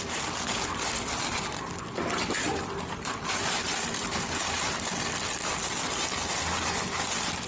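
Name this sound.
plastic bag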